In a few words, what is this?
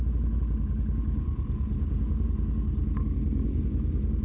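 ATV engine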